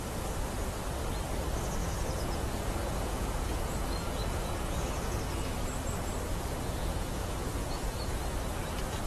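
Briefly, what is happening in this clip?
Outdoor pond-side ambience: a steady low rumble of background noise with a few faint, high, short songbird chirps scattered through it.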